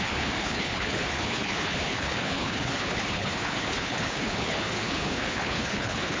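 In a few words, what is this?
rain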